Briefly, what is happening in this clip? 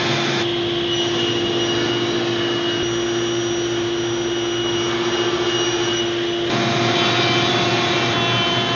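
Steady hum of stationary woodworking machines running: a jointer and a table saw.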